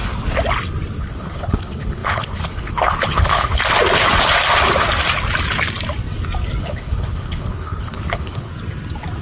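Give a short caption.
Shallow muddy water splashing and sloshing as bare feet wade through a flooded rice-paddy pool and a plastic basket is dipped in it, in several separate bursts.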